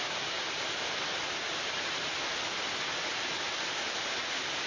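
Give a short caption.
Several small waterfalls pouring over a rock ledge into a lake.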